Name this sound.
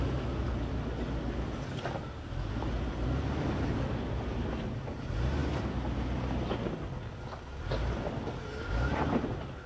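engine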